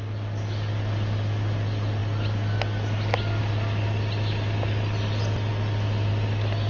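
Rural outdoor ambience on old camcorder audio: scattered short bird chirps over an even hiss and a strong, steady low hum.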